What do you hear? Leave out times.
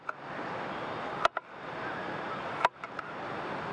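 Steady rush of flowing river water throughout, with a knife chopping through cucumber onto a wooden cutting board.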